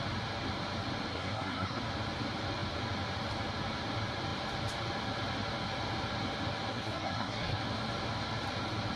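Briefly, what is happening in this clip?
Airliner cabin noise on the approach to landing: the steady drone of the jet engines and the rush of air past the fuselage.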